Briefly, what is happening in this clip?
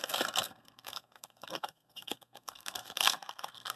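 Foil wrapper of a 2019-20 Tim Hortons hockey card pack crinkling and tearing as it is ripped open by hand.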